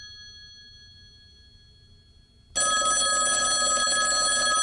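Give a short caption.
Old rotary telephone's mechanical bell ringing.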